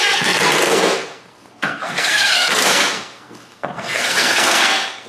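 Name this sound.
cordless power tool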